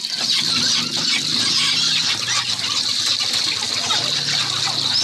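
Tap water running and splashing into a stainless steel basin as hands rinse plucked quail, with irregular splashes from the handling. A low steady hum sits underneath.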